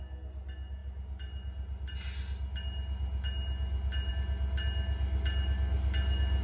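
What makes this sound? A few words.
train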